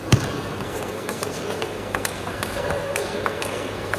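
Table tennis rally: the celluloid ball clicking off the bats and the table in quick succession, the loudest a sharp crack about a third of a second in.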